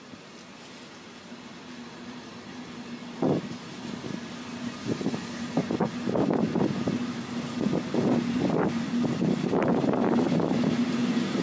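Train of Halberstädter coaches hauled by a diesel locomotive pulling away from a station, with a steady hum under it that grows louder as it gathers speed. From about three and a half seconds in, the wheels knock sharply over rail joints and points, the knocks coming thicker and louder toward the end.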